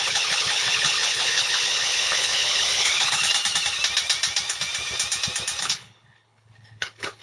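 Stripped-down Honda CBF125 engine turned over on the bench by an electric drill on the crankshaft, with a fast, even knocking that the owner puts down to the connecting rod. The drill stops suddenly about five and a half seconds in, followed by a few separate clunks.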